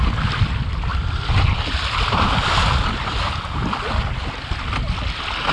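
Water splashing and rushing along the hull of a kayak moving through choppy sea, with wind buffeting the microphone.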